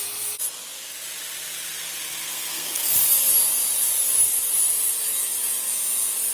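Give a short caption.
A few clicks and knocks.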